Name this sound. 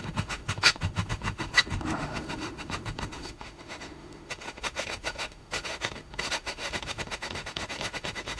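file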